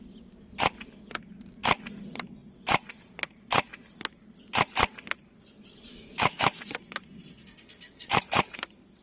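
G&D DTW electric airsoft rifle firing single shots of 0.25 g BBs, a sharp snap for each, over a dozen at uneven intervals with some in quick pairs and a triple near the end.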